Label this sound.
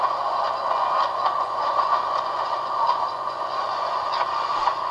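mechanical noise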